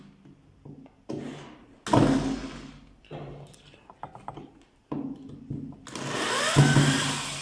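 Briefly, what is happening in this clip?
Electric drill with a screwdriver bit backing screws out of a plastic speaker cabinet. The motor whirs in short runs, each dying away as the trigger is let go, with small clicks between.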